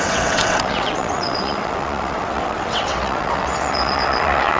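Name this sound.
bird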